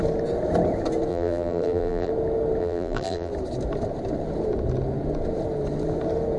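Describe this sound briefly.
Off-road 4x4 driving over a rutted, snowy dirt track: engine and drivetrain running with a whine that wavers up and down in pitch, and scattered knocks and rattles as the suspension takes the bumps.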